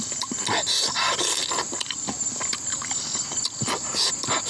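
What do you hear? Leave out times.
Close-up eating sounds of a man chewing cooked eel held in his hands: wet chewing, lip-smacking and sucking at the meat, a quick irregular run of sharp smacks and clicks.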